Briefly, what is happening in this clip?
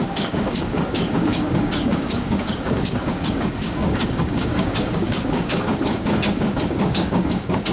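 GWR 2-6-2 Prairie tank locomotive 5521 running under steam with a steady, rapid beat, along with its train's wheels clattering on the track, as heard from a carriage just behind.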